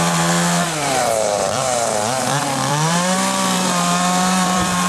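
Chainsaw running at high revs. From about half a second in, its pitch sags and wavers as it cuts into the carving log, then it climbs back and holds steady at full speed.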